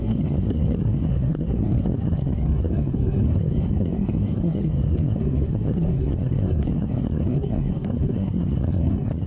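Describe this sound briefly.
Wind rushing over a hang glider's keel-mounted camera in flight: a steady, loud low rumble of wind noise on the microphone.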